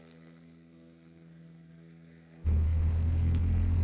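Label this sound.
aircraft engine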